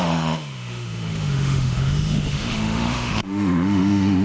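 Enduro dirt bike engines revving as riders race past, the pitch rising and falling with the throttle. The sound breaks off abruptly about half a second in and again about three and a half seconds in, then holds a steadier engine note.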